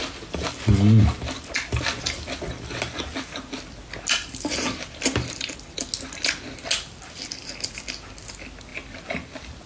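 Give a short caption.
A person eating rice and chicken by hand, close up.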